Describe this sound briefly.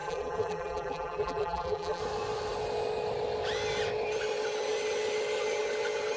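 Electric gear motors of a Huina 580 metal RC excavator whining steadily as it swings and works its arm and bucket.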